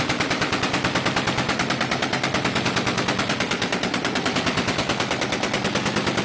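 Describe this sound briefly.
Automatic rifle fire.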